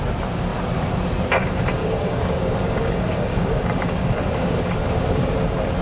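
Steady low rumble of a vehicle driving on beach sand, heard from inside the cab: engine, tyre and wind noise, with a faint steady hum joining about one and a half seconds in.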